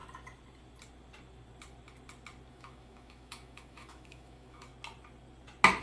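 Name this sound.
pouring liquid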